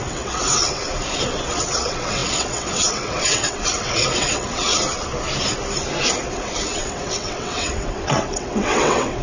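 Wire whisk stirred slowly through thick egg-yolk cake batter in a stainless steel bowl, giving faint, repeated soft scraping strokes. A single sharp click comes about eight seconds in.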